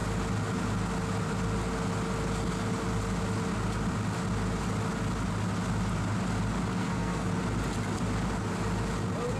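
Sportfishing boat's engine running steadily under way, a constant low hum over the rush of churning wake water. A short rising-and-falling tone near the end.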